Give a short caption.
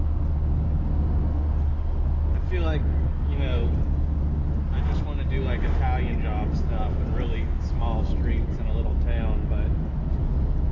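Classic Mini Balmoral Edition driving, heard from inside the cabin: a steady low drone of engine and road noise.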